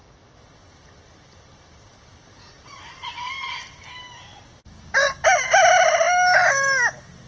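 Rhode Island Red rooster crowing: a fainter call about two and a half seconds in, then a loud full crow from about four and a half seconds in, a short opening note followed by a long drawn-out one that drops in pitch as it ends.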